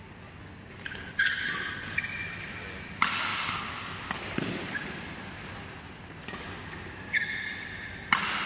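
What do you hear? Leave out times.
Badminton rackets striking a shuttlecock in a fast doubles rally: sharp, irregular smacks echoing in the hall, with short squeaks of court shoes on the mat.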